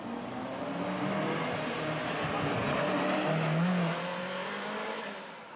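Ferrari F40's twin-turbo V8 accelerating past close by, its engine note rising to a peak about three and a half seconds in and then fading as the car pulls away.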